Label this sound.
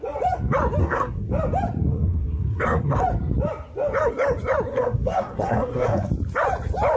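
dog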